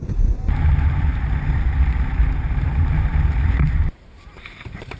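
Wind buffeting an action camera's microphone, a steady low rumble with a sharp click at the start and a sharp knock near the end, cutting off suddenly about a second before the end and leaving only faint sounds.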